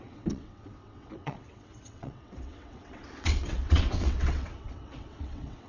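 Closet door being closed: a few light knocks, then a louder low rumbling thump with sharp knocks about three seconds in.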